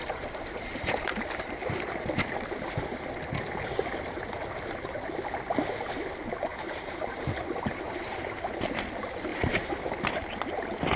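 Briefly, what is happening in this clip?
Shallow, rocky stream trickling steadily over stones.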